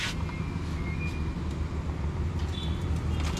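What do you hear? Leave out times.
Road traffic rumbling steadily, with vehicles and motorbikes passing, and a few short clicks over it.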